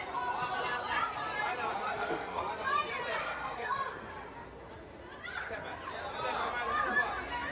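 Overlapping chatter of many voices, children and adults, with no single speaker standing out. The voices drop for a moment about four and a half seconds in, then pick up again.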